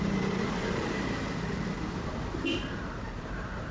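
Steady outdoor background rumble and hiss, with one short sharp click near the middle.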